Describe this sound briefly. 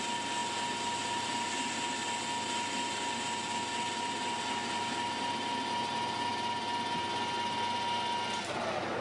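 Metal lathe turning a hardened steel stud, running with a steady motor whine and cutting noise.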